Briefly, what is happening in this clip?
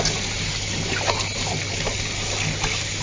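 Kitchen sink tap running steadily as hands are washed under it, with a few light knocks against the sink.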